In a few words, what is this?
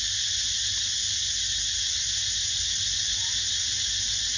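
insects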